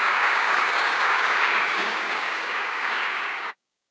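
Audience applauding steadily, cut off abruptly near the end.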